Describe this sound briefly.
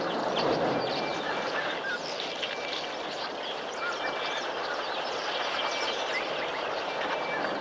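Wild birds chirping and calling in a dense overlapping chorus.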